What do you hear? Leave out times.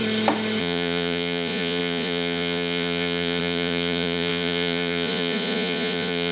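CNC mill spindle running with a steady whine as a ball end mill cuts a clearance pass into Stone Hopea Burl wood ring stock. It grows louder.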